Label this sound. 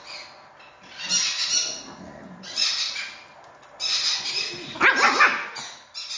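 animal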